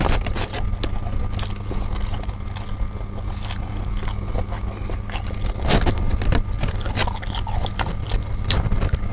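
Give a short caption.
Close-up chewing and biting of chicken satay: irregular wet mouth clicks and smacks, with a steady low hum underneath.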